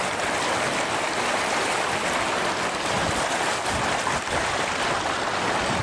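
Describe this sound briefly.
Small waves washing against a rocky shoreline.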